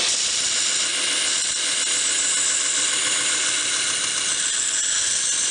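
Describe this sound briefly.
Belt grinder running and grinding the bevel of a forged 5160 spring-steel knife blade held in a jig against the belt at the contact wheel, a steady hissing grind.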